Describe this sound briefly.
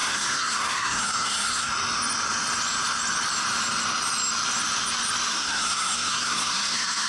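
Ultrasonic dental scaler spraying water on the lower teeth, with dental suction running, as tartar is scaled off: a continuous hiss with a faint low hum under it.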